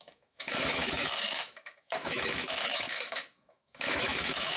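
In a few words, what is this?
engine starter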